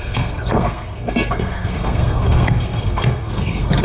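Hand-held cleaver chopping goat meat on a wooden log block: about seven sharp chops at uneven intervals, the loudest about two-thirds of the way through.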